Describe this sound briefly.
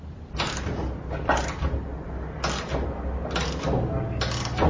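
Ratchet wrench clicking in several short, irregularly spaced rasping bursts as a 7/16 bolt is forced into a tight hole in a steel mower-deck bracket. The bolt is binding and shaving metal out of the hole, and the owner thinks it looks cross-threaded.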